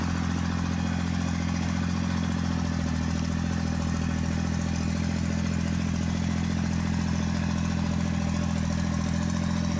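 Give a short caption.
Engine of a small tracked rice carrier running steadily as it hauls a full load of rice sacks.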